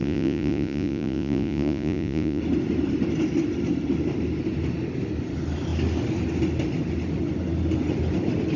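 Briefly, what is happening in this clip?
A freight train rolling along the track: a loud, steady rumble of wagons with faint wheel clatter mixed in.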